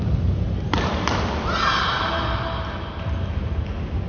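Badminton rally: sharp racket smacks on the shuttlecock about a second in and again near the end, with a drawn-out squeak of court shoes on the floor in between, over a low background murmur.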